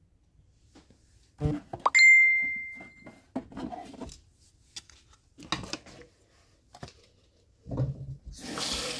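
Kitchen sounds: a single bright clink that rings and dies away over about a second, a few light knocks and clatters, then water running steadily from about eight seconds in.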